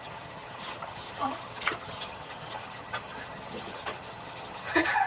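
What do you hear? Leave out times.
Steady high-pitched drone of cicadas singing in chorus, unbroken throughout.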